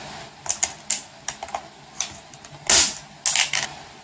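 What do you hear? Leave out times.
Plastic keyboard keycaps clicking and clattering as a parrot pries them off with its beak. Scattered sharp clicks come in irregular bursts with quiet gaps between.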